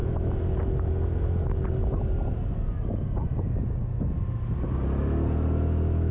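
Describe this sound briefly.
TVS Jupiter 125 scooter's single-cylinder engine running steadily on the move, with wind and road noise.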